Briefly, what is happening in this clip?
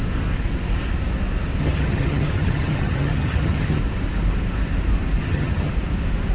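Steady, low rumble of airliner cabin noise: jet engines and rushing airflow heard from inside an AirAsia Airbus A320 during its approach.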